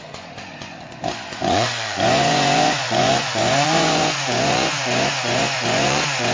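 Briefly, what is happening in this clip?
Husqvarna 181 two-stroke chainsaw making test cuts into a tree trunk. It runs at full throttle in four bursts.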